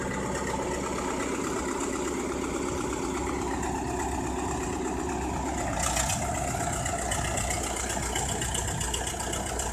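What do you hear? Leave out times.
BEML bulldozer's diesel engine running steadily.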